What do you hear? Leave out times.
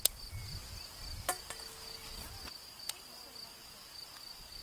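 A steady, rapidly pulsing high insect trill, with a few sharp clicks as pea pods are dropped into a stainless steel bowl.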